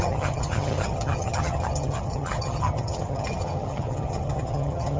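A dog whining in short high glides near the start, with another brief whine nearly three seconds in. A low rumble, about four seconds in, is the loudest sound.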